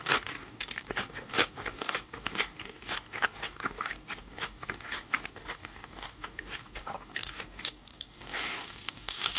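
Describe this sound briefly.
Crunchy hard-shell taco dripping with nacho cheese sauce being bitten and chewed.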